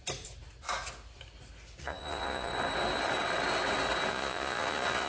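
Two sharp clicks of the Vevor MX400 mini lathe's switch, then about two seconds in the lathe motor starts and spins up the three-jaw chuck. It settles into a steady run with a thin high whine.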